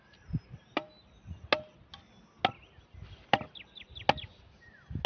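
Bamboo stake being hammered into the ground with a hand tool: seven sharp knocks, roughly one a second, each with a short hollow ring.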